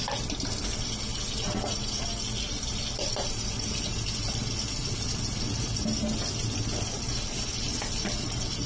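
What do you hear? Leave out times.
Handheld electric dish-scrubbing brush whining steadily as its brush head spins against a bowl.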